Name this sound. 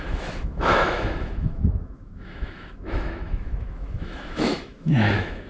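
snowboard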